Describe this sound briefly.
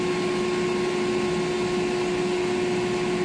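Ship's deck crane machinery running with a steady hum from inside the operator's cab.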